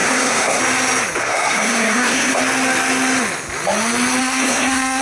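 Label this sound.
gear motor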